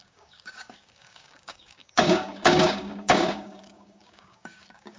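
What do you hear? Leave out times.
Meat cleaver chopping roasted pork head on a thick round wooden chopping board.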